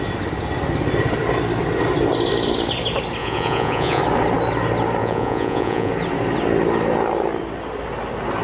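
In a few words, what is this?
birds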